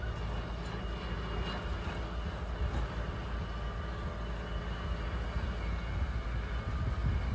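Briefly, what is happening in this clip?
Hydrostatic tractor engine running steadily at about 1650 RPM while pulling a 1st Products ND-60T MULTI-drill, with the drill rattling and clanking over rough ground.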